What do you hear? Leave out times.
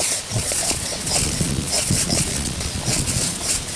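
Scraping strokes of a multi-tool's awl across wood, raising fuzz shavings.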